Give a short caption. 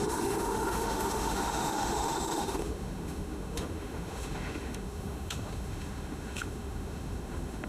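Close-up eating sounds: chewing with many small wet clicks and lip smacks.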